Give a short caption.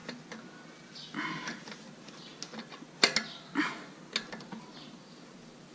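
Scattered metal clinks and clatters of lug nuts and hand tools being handled while a wheel is fitted.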